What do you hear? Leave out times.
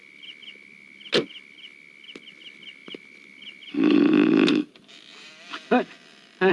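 Night insects chirping steadily.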